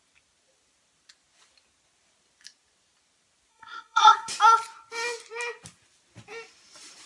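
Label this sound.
child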